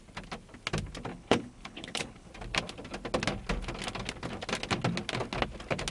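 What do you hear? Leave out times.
Rain pelting a parked car's windshield and roof, heard from inside the car.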